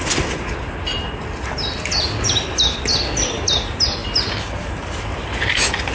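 A songbird calling in the background: a run of about nine quick chirps, each falling in pitch, starting about two seconds in and lasting some three seconds, over a low steady rumble. A short rustling noise comes about six seconds in.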